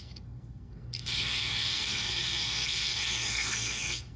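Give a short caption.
Aerosol cleaner hissing through a red extension straw into the bore of a motorcycle's rear brake master cylinder, flushing out sand-like grit. There are two bursts.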